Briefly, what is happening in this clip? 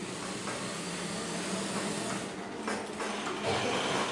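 JUKI industrial lockstitch sewing machine being worked as fabric is fed and stitched.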